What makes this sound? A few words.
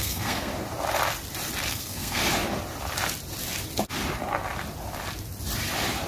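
soap chips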